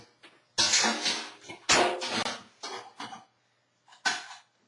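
Rice cooker lid set down and closed with one sharp clack about two seconds in, among a few short rustling, breathy bursts of handling noise.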